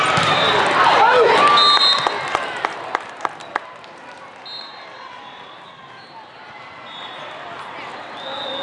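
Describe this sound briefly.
Busy indoor volleyball tournament hall: many voices calling and chattering, with volleyballs being struck and bouncing on the courts and short high squeaks.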